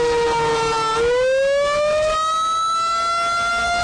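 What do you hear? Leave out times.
Rotating pole-mounted outdoor warning siren sounding a loud, steady tone during a test.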